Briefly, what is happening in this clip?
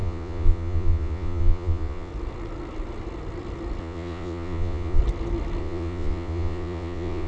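Riding sound of an early-90s Bianchi Alante mountain bike on a road: steady tyre and road noise with a constant hum, and low wind rumble on a chest-mounted camera's microphone.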